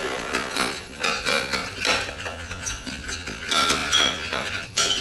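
Metal teaspoon stirring a thick mix of sour cream and spirulina powder in a ribbed glass bowl, the spoon scraping and clinking against the glass in repeated irregular strokes, about three a second.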